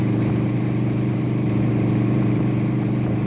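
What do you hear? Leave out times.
A vehicle driving at a steady cruising speed: an even engine hum that holds one pitch, over road noise.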